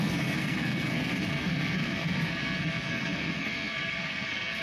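An R68 subway train pulling away over the rails. Its running noise fades steadily as it recedes, with a steady whine.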